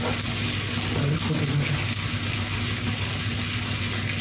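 Meat sizzling on a tabletop Korean barbecue grill pan: a steady crackling hiss with scattered small pops. A brief low murmur of a voice comes about one and a half seconds in.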